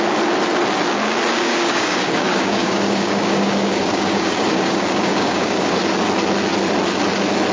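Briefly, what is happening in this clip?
Drag-racing 440 cubic-inch Mopar big-block V8 with a 600-lift roller cam, running extremely loud.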